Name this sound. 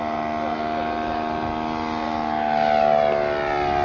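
model airplane engine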